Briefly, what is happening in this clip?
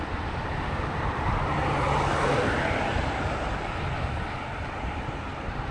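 Road traffic passing close by, heard from a moving bicycle: cars and a van going past.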